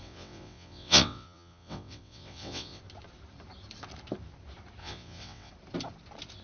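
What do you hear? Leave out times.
Young ferret kits wrestling in a wire cage: scuffling and rustling on the bedding with irregular knocks and rattles against the cage.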